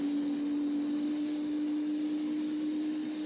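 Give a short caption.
Jet airliner engines: a steady rushing noise with a whine that slowly rises in pitch.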